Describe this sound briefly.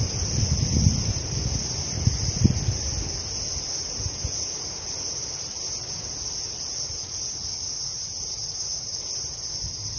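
Steady high-pitched insect chorus, with scattered faint low knocks and rustles.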